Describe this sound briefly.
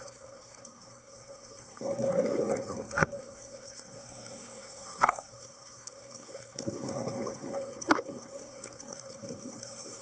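Scuba regulator breathing underwater.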